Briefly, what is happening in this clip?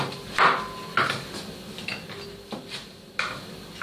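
Kitchen knife chopping king oyster mushroom on a wooden cutting board.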